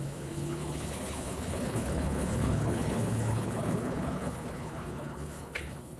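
Low engine rumble, like a motor vehicle, that swells around the middle and then fades, with a single sharp click near the end.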